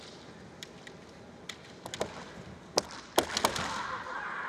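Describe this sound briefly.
Bamboo kendo shinai ticking against each other in occasional single sharp clicks as the tips touch.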